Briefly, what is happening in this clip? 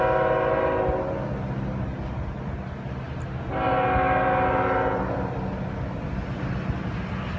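Norfolk Southern freight locomotive's air horn sounding the grade-crossing signal: two long blasts, a short one.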